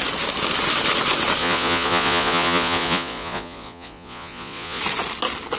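Thin plastic bag crinkling and rustling as it is held around a cordless stick vacuum's dust cup while the cup is emptied; the crinkling dies down about three and a half seconds in, and a light click follows near the end.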